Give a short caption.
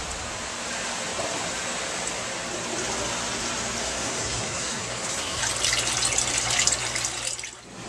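Water running and splashing through saltwater aquarium holding tanks, a steady rush with a low machine hum beneath it.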